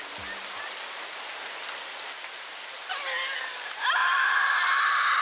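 Steady heavy rain. About three seconds in, a woman's voice cries out, rising to a loud, long scream that breaks off just before the end.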